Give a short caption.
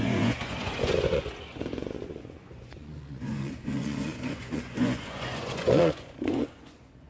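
Enduro dirt bikes riding past, their engines revving up and easing off over and over as the note swells and fades.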